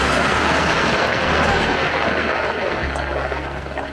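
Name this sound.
rain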